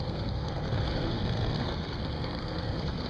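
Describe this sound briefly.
Several moped and small motorcycle engines idling and running together in a steady mixed drone.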